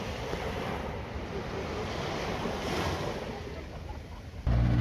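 Small waves breaking and washing up on a sandy beach, with some wind on the microphone. Near the end it cuts suddenly to a loud vehicle engine running.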